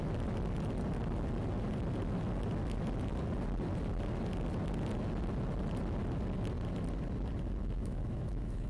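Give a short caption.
Boeing 737 cabin noise just after touchdown.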